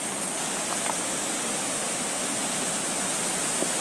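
Steady rushing hiss of falling and flowing water from a waterfall and river, with two faint ticks, one about a second in and one near the end.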